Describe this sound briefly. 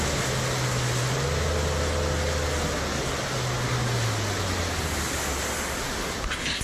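Fishing boat underway at speed: the engine's low drone under a steady rush of wind and water.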